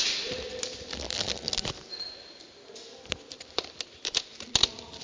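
Airsoft fire: scattered, irregular sharp clicks and snaps of airsoft guns shooting and BBs striking the walls. A hiss dies away at the start, and the clicks come in a cluster near two seconds in.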